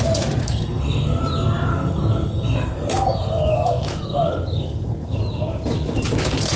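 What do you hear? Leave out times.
Birds calling in a steady series of short repeated notes.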